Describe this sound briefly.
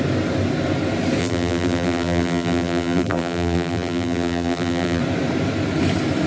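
A metal ladle scooping curry out of a pressure cooker and into a glass bowl, with scattered clinks of metal on the pot and on the glass over a steady background hum.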